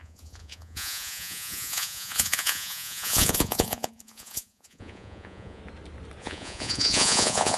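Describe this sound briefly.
A car tyre rolling over rubber spiky balls and squishy mesh stress balls and crushing them.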